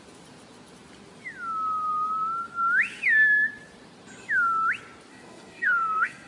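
A person whistling: a long low note that slides up sharply at its end, a short higher note, then two quick notes that each dip and sweep steeply upward.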